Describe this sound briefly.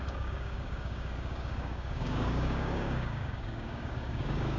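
Honda ADV150 scooter's single-cylinder engine running on the road with wind noise.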